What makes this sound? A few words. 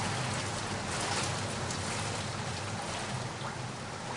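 rain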